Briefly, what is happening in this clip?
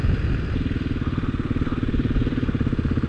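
Motorcycle engine running steadily while riding over a stony gravel track.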